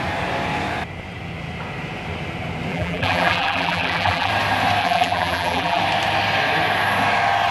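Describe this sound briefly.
HO-scale model trains running on a layout: a steady rolling whir and rattle of small wheels on track. The sound changes abruptly several times.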